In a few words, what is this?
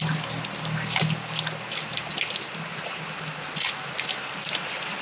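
birds feeding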